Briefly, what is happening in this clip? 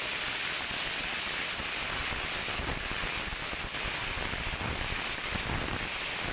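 Steady loud hiss of compressed-air spray equipment at work on steel girders, with a constant high-pitched whistle over it.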